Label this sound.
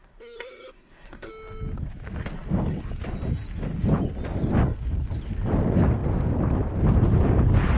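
mountain bike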